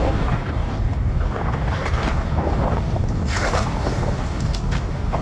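Low wind rumble on the camera microphone, with rustling and a louder swish about three seconds in as it brushes through tall bankside grass.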